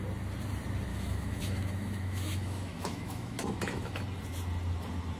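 A few sharp clinks and knocks of ceramic flower pots being handled, the loudest a little past the middle, over a steady low hum.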